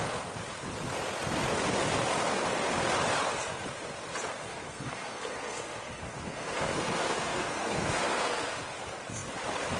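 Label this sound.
waves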